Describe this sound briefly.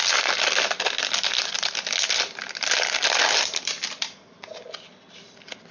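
Clear plastic packaging crinkling and tearing as it is opened and handled, in two long loud bouts.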